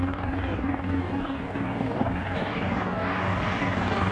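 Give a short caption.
Helicopter with rapidly pulsing rotors, growing steadily louder as it approaches.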